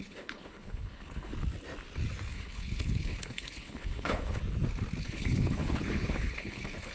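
Mountain bike rolling fast over a dirt singletrack: tyre and frame rumble with rattles and knocks from bumps, heaviest through the middle, and the rear freehub ticking while coasting.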